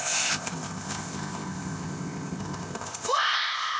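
Low rumble of wind on the phone's microphone while riding a bicycle. About three seconds in, a loud, high-pitched yelp of "Wah!" sweeps up and holds, as the phone nearly slips from his fingers.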